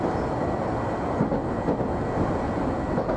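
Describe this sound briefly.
Hiroshima Electric Railway 3700-series resistance-controlled tram running along the line: a steady rumble of wheels on rail with a faint steady high tone, the traction motor barely audible.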